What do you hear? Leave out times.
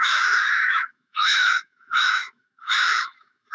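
A large winter roost of American crows (the West Coast birds formerly called Northwestern crows) cawing.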